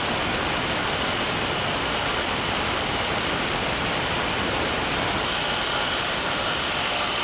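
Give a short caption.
Power grinder grinding the striking surface of a hardened steel farrier's tool (a punch or fuller), a steady hiss of steel on the abrasive. It rounds the face into a dome side to side so that no sharp edge is left to chip off.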